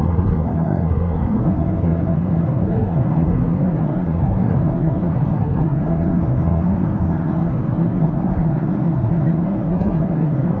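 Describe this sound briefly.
Steady cabin drone of a Boeing 737-800 in flight, heard from a window seat beside the wing: the CFM56-7B turbofan engines and airflow make a constant low hum and rush.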